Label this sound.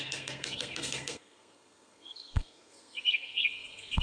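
birds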